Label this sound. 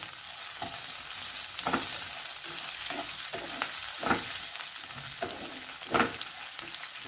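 frying food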